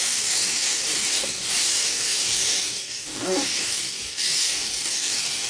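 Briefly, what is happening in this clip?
Aluminized foil emergency blankets crinkling and rustling as they are handled and pulled into place overhead, rising and falling continuously.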